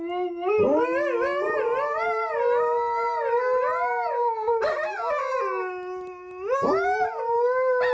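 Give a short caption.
Two Alaskan malamutes howling together, their long wavering howls overlapping at different pitches and not quite in tune.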